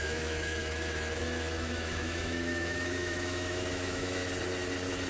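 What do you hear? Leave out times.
Tomos CTX 80's small two-stroke engine running steadily under way on a dirt track.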